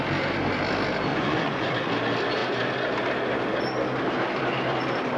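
Sóller electric tram and its trailer cars rolling past on street track: a steady rumble of wheels running on the rails.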